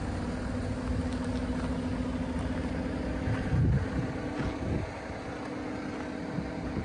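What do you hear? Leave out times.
Diesel engine of a John Deere 333G compact track loader idling steadily.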